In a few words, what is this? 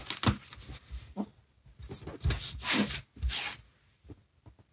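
craft knife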